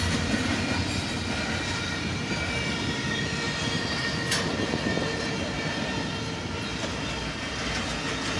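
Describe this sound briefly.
Double-stack container well cars of a freight train rolling steadily past: wheels rumbling and clacking over the rails, with a steady high whine above the rumble.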